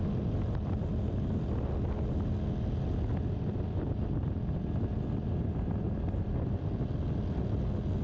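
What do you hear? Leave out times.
Steady, loud engine drone with a constant low hum and a rushing noise over it, unchanging throughout.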